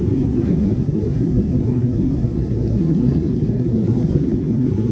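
Jet airliner cabin noise during the climb after takeoff: a Boeing 737's engines and the rushing airflow, heard from a window seat as a loud, steady low drone.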